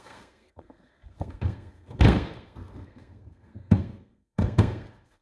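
Plastic green-waste bin lid shutting with a loud thud about two seconds in, after some rustling. Two sharper knocks on the closed lid follow, about a second apart, near the end.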